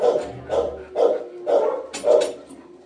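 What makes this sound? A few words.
dog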